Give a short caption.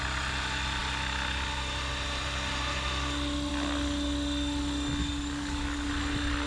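Oxy5 electric RC helicopter, 6S-powered with an XNova 4025 1120kv brushless motor and SAB 570 mm blades, hovering in to land: a steady rotor buzz with a high motor whine.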